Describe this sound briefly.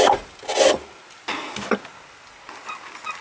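Food-preparation sounds.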